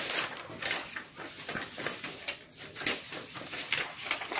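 Sheets of paper rustling and sliding over a desk as a page is moved aside, a run of short crackles and scrapes.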